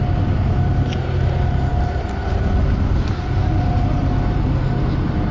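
Jet aircraft noise on an airport apron: a steady low rumble with a steady turbine whine over it, and a few faint clicks.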